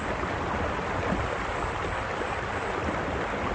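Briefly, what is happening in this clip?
Water rushing steadily along a stone-lined irrigation canal and over a small drop.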